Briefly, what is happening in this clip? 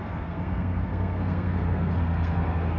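Embraer E175 regional jet on landing approach.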